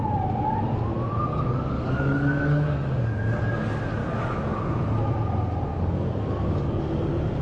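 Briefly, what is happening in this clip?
Steady city traffic, with an emergency vehicle's siren wailing slowly up and down.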